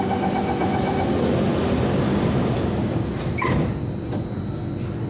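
MRT Circle Line train doors closing: door-closing warning beeps for about two seconds, then the sliding doors shut with a loud thud a little past halfway.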